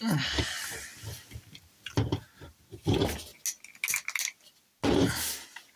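A plastic action figure being handled and moved about, with rubbing and a few sharp clicks of its joints around the middle.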